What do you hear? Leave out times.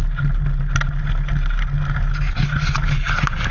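Mountain bike rolling down a leaf-covered dirt trail: a steady low rumble with frequent sharp clicks and rattles from the bike and its tyres over dry leaves.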